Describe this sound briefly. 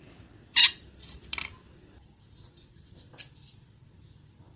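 Scattered small clicks, taps and short scrapes of hand work on a model car, a dozen or so sharp ticks at uneven intervals over a faint low hum.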